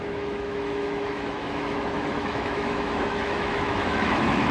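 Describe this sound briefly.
EMD-built WDP-4B diesel locomotive's multi-tone horn blaring as it passes.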